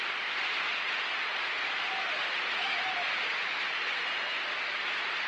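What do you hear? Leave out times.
Studio audience applauding.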